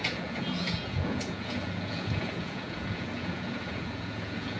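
Steady low rumble of road traffic, with a few light metallic clicks in the first second or so as the engine-mount nuts are tightened.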